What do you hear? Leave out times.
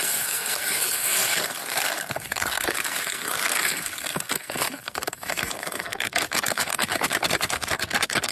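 Wood fire crackling and popping under a cooking pot.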